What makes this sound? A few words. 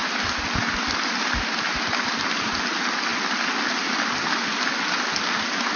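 applause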